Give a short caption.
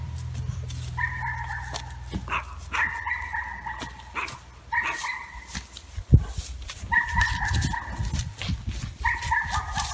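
An animal calling over and over.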